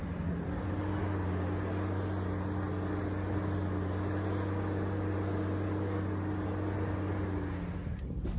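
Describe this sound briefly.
Off-road SUV engines working on sandy desert trails.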